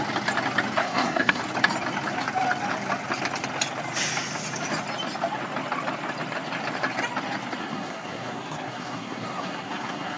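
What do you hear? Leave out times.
Diesel farm tractors running.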